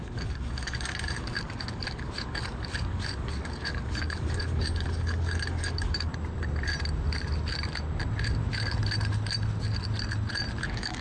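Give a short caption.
Repeated clinking and rattling of hard objects, with a few loud knocks, over a low steady hum.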